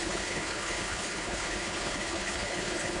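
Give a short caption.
Air blower of a hands-on exhibit running steadily, keeping a ball floating in its air jet: a rushing hiss with a high, steady whine.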